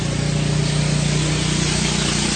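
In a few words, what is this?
vehicle engine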